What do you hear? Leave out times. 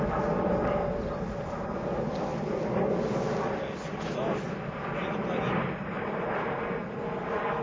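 Wind buffeting the microphone in an open field, with indistinct talking under it.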